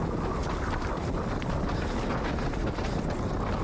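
Wind rushing over the microphone of a camera on a mountain bike descending a dirt trail at speed, with steady tyre noise on the dirt and frequent sharp clicks and rattles from the bike.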